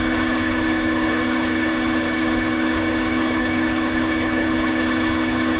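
Steady electric whine and hum from a stationary electric RC touring car with an LRP X20 brushless motor and Nosram ESC, several constant pitches holding level with no revving.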